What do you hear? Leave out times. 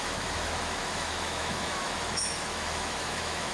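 Steady rumbling noise with uneven low pulsing as the LNER A3 Pacific steam locomotive 60103 Flying Scotsman approaches slowly along the platform.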